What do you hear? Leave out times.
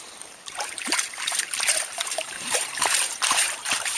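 Water draining and splashing out of a perforated stainless-steel sand scoop as it is lifted and shaken, with sand and gravel crackling through the holes, in two long busy spells with quieter trickling between.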